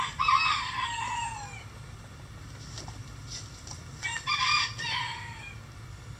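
A rooster crowing twice, about four seconds apart, each crow about a second and a half long and falling in pitch at the end.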